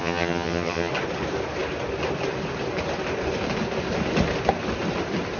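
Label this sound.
model train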